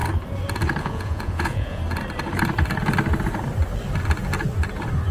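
Wind rumbling on the microphone of a camera carried on a moving bicycle, with small rattles and knocks from the bike as it rolls over the paving.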